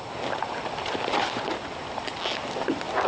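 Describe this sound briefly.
Tree-climbing gear in use: irregular knocks, clinks and scrapes as a climbing stick, rope and boots work against the tree trunk.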